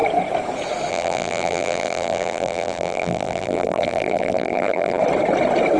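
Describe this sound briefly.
Scuba regulator breathing underwater.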